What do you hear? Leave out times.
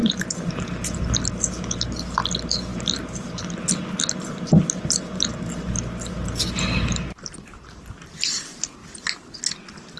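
Shiba Inu gnawing and licking a rubber treat toy: faint wet chewing with many small quick clicks of teeth on rubber.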